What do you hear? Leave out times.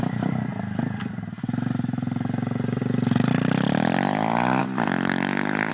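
Welsh Pit Bike 125's engine running loud close by and revving up and down as the bike pulls away.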